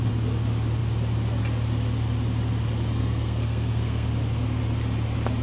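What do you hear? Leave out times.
Steady low drone of a ship's diesel machinery, holding an even pitch.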